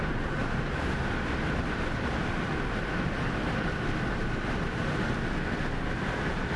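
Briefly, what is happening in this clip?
Steady engine, tyre and wind noise inside a car's cabin as it drives at a constant speed, with a faint steady whine and a couple of brief knocks early on.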